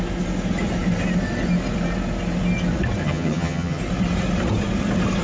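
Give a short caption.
Motor vehicle driving along a wet road: a steady engine drone over even tyre and road noise.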